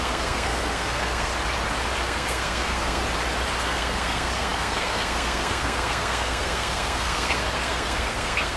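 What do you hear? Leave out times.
Steady rain falling.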